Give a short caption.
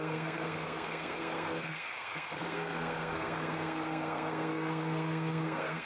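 Electric grinder fitted with a hole-cutting bit, running steadily as it cuts a hole through the wall of a plastic water tank, its pitch sagging as the bit takes load.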